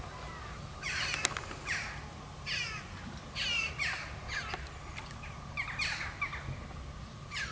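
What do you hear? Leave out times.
Birds calling outdoors.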